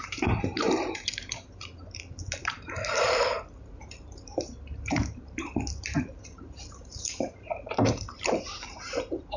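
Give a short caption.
A person chewing mouthfuls of paratha, with irregular wet smacks and mouth clicks.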